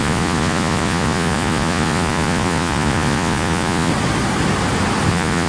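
Fast white-water river rushing over rocks: a steady, even rush of water.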